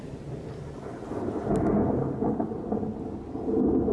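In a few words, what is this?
thunder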